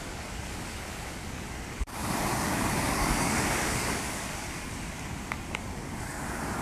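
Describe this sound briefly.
Sea surf washing steadily onto a sandy beach.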